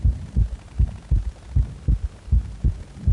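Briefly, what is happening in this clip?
Heartbeat: steady, regular low-pitched thumps, each beat made of three sounds in place of the usual two.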